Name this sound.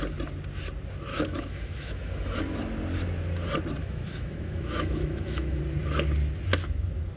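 paper cutter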